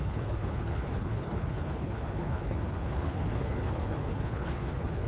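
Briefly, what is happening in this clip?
BMW G30 520i heard from inside the cabin at about 180–200 km/h: a steady low roar of road, wind and engine noise.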